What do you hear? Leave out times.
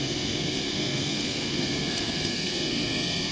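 Rear-engined regional jet's turbofan engines running loud and steady during push-back.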